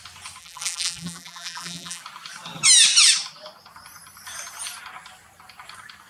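A monkey eating a ripe mango, with faint wet chewing and smacking clicks. About halfway through, a short high-pitched squeak made of quick repeated chirps stands out as the loudest sound.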